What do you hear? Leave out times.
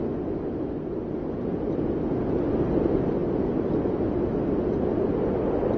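A steady low rumbling noise, even and without any tune or voice.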